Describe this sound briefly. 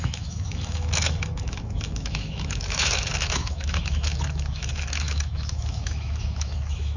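Diamond painting drill pen picking up and pressing resin drills onto the canvas: small clicks and taps, with crinkling of the plastic canvas film and a few louder rustles.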